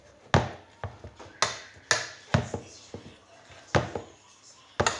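Spoon beating thick choux pastry dough in a stainless steel saucepan, knocking against the pan about twice a second, with a pause near the middle, as an egg is worked into the dough.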